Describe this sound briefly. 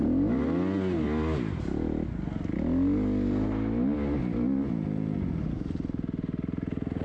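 Dirt bike engines under way, revving up and easing off again and again with the throttle, with a few sharp knocks from the rough trail.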